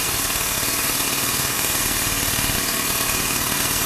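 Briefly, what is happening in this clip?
Loud, steady hiss of static that does not change at all.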